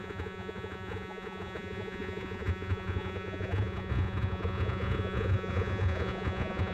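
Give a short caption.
2010 Honda CBR1000RR's inline-four engine idling steadily.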